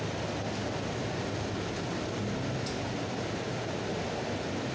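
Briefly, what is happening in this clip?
Steady rushing hiss of aquarium aeration: air bubbling from airstones and sponge filters, with a faint click or two.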